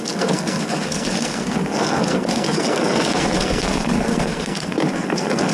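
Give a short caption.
Mountain bike rolling fast over a dirt trail strewn with leaves: a steady crunch and rustle of tyres on gravel and litter.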